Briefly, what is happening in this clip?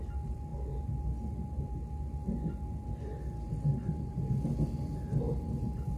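Interior running noise of an MCC Lastochka (Siemens Desiro ES2G) electric train at speed: a steady low rumble of wheels on rail with a constant thin whine.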